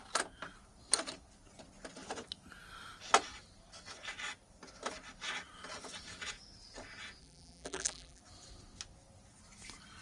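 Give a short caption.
Scattered light clicks, taps and rubbing of hands working a small wooden model boat hull loose.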